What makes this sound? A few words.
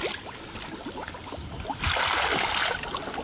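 wading in water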